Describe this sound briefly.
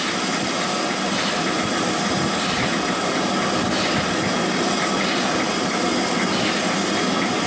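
LNER B1 class steam locomotive 61306 Mayflower pulling slowly away, with a steady hiss of escaping steam and regular light ticks.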